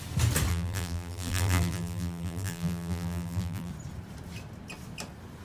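Shopping cart rolling and rattling over a tile floor, with a few sharp clicks and knocks; the rumble dies away about three and a half seconds in.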